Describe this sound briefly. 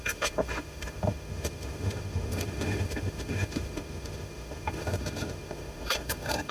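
Loop-end steel clock mainspring, the strike-side spring of a 1900 Seth Thomas mantel clock, being turned on a hand-cranked mainspring winder: irregular small metallic clicks and clinks.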